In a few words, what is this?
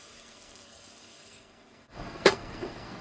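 electric screwdriver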